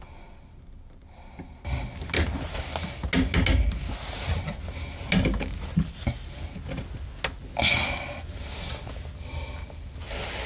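Knocks, clicks and clatter of hands handling tools and parts in a cramped, small-sounding space. There are several sharp knocks between about one and a half and three and a half seconds in, a single loud one a little later, and a short rustle near the end.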